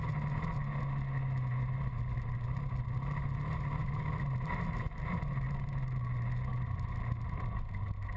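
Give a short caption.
Dirt bike engine running steadily, heard close up from the handlebars, its pitch stepping down a few times during the ride.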